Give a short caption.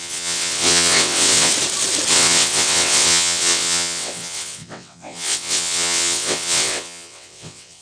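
Thin plastic bag crinkling and rustling as it is handled close to the microphone, in two long spells with a short break between.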